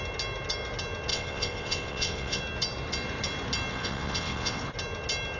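Railroad crossing signal bell ringing steadily, about three strokes a second, while the crossing gates rise after the train has cleared.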